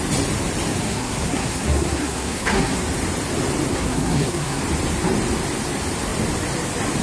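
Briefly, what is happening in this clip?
Goods-train wagon wheels rolling slowly through floodwater over the track, churning and splashing the water in a steady rushing noise, with a few sharp clicks.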